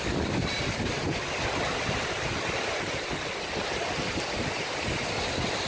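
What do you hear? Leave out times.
Sea surf washing gently onto a rocky shore.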